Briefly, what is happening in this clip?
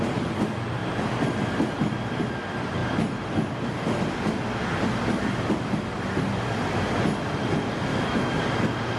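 KTM Komuter Class 92 electric multiple unit running into the station and along the platform.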